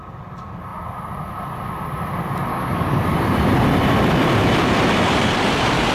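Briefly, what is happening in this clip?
Kyushu Shinkansen 800 series bullet train passing through a station at high speed without stopping.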